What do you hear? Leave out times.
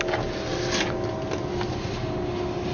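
A steady mechanical hum with a faint held tone.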